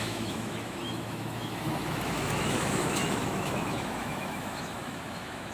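Heavy fuel tanker truck driving past on a road: engine hum and tyre noise build as it approaches, are loudest about three seconds in as it passes close, then ease off as it moves away.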